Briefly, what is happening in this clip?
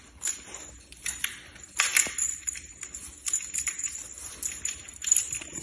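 Puppy playing with a pom-pom toy hanging from a cat tree: irregular light clicks, taps and scuffs from its claws on the hard floor and its mouth on the toy.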